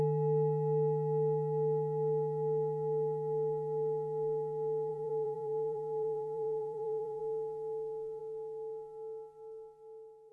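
A singing bowl ringing out: a low hum under a higher tone that wavers steadily in loudness, with fainter overtones above, slowly dying away and nearly gone by the end.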